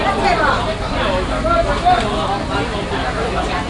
清水市場, New Taipei City - Walking through the traditional market
Walking through the traditional market, Very narrow alley